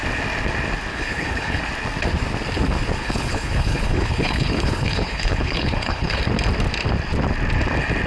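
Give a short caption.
A racing road bike ridden at speed, heard through the camera's microphone. Wind rushes over the microphone, the tyres hum on asphalt, and the bike clicks and rattles often.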